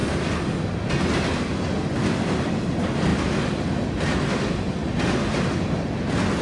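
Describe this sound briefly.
Covered hopper cars of a CSX freight train rolling past close by: a loud, steady rumble of steel wheels on rail, with a regular clacking beat as the wheel sets go by.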